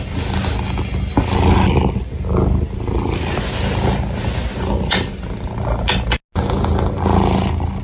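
Domestic cat purring close to the microphone, a faint low rumble that swells and eases with its breaths. A single sharp click sounds about four and a half seconds in, and the sound drops out for a moment just after.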